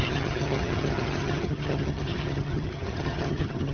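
Small boat's outboard motor running at a steady speed under way, heard from on board.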